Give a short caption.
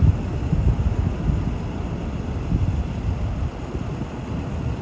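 Subway yard sounds.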